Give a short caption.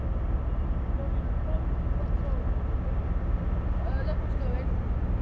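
Railway station ambience: a steady low rumble of diesel trains.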